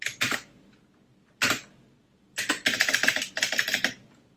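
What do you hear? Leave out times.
Typing on a computer keyboard in short bursts of keystrokes with near-silent pauses between them.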